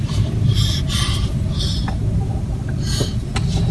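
Low, steady rumble of a car heard from inside the cabin as it drives slowly, with a few short breathy hisses on top.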